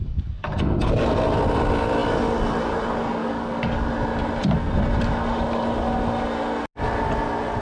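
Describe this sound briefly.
Fuel running from a pump nozzle into a New Holland TL100A tractor's fuel tank, over the steady hum of the fuel pump.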